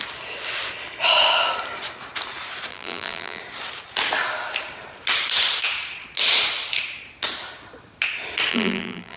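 Several sharp, separate taps and knocks spread over a few seconds, the loudest about two-thirds of the way through.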